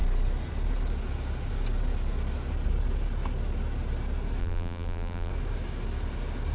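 Steady low rumble of a Honda Accord's engine and tyres heard from inside the cabin as it drives slowly.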